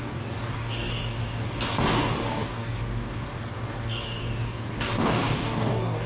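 Two loud badminton racket strikes on the shuttlecock about three seconds apart, each ringing briefly through the large hall, over a steady low hum.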